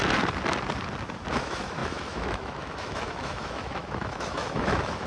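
Wind buffeting the microphone over the running noise of a moving Indian express passenger train, with uneven rattling and clatter throughout.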